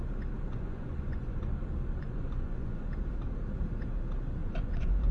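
Car interior rumble of engine and tyres on a wet road while driving, with a faint regular tick about once a second. The low rumble grows louder about four and a half seconds in.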